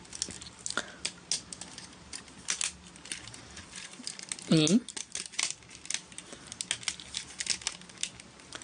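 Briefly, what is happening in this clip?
Plastic clicks, ticks and snaps of a Transformers Bumblebee action figure's ratchet joints and panels being worked by hand, irregular with short gaps.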